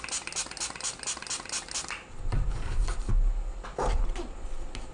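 A plastic watercolour palette being handled to mix paint: a quick run of light scraping strokes, about five a second, then a few dull knocks as the palette is moved and set down on the table.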